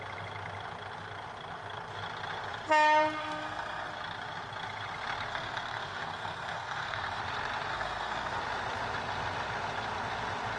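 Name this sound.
diesel railcar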